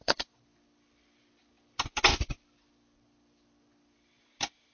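A few faint clicks from a Dual 506 belt-drive turntable's controls being handled: a couple near the start, a small cluster about two seconds in and a single click near the end, over a faint low hum.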